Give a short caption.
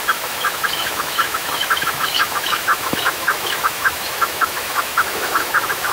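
Chukar partridges calling.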